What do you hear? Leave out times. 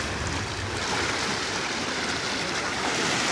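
A river in flood after heavy rain, rushing past in a steady dense sound of moving water that swells and eases, with rain falling on an umbrella.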